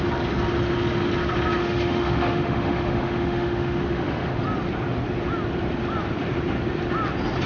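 Wind and low rumble of open-air harbourside ambience with a steady hum running under it, breaking off briefly twice. A few faint short chirps sound several times in the second half.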